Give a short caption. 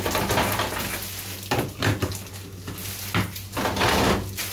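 Scattered clicks and knocks of plastic water-purifier pipe fittings being handled and pulled loose by a hand in a plastic glove.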